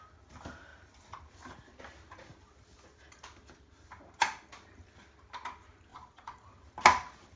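Scattered light clicks and knocks of faux-wood and plastic blind parts being handled as a fascia board is pushed up and clipped onto a venetian blind's headrail, with two sharper knocks about four and six and a half seconds in.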